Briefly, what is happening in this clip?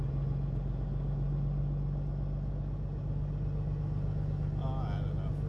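Peterbilt semi's diesel engine running at low, steady revs as the truck creeps forward, heard from inside the cab.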